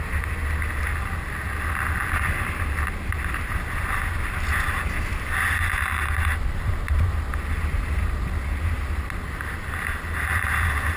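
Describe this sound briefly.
Wind rumbling on an action camera's microphone during a chairlift ride, with rustling swells of noise now and then and a few sharp clicks.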